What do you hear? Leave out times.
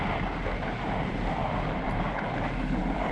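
Electric mountain bike riding on packed snow: a steady high motor whine over tyre noise, with wind rumbling on the microphone.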